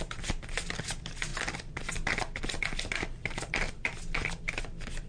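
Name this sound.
shuffling cards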